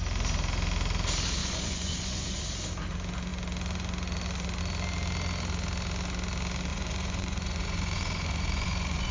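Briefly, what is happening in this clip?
Scania N270UD Omnidekka double-decker bus's diesel engine running under way, a steady low rumble heard from inside on the upper deck.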